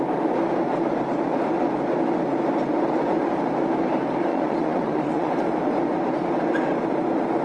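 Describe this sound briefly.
Steady cabin noise of a Boeing 767-300 airliner in flight: an unbroken rush of engine and airflow noise with a low steady hum, heard from inside the passenger cabin.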